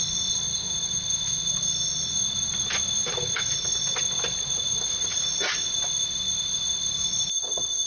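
Night insects chirring in steady high-pitched tones, with a few sharp clicks and knocks around the middle.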